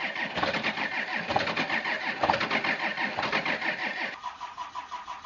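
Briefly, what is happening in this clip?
Cummins diesel truck engines cold starting and running, three in turn.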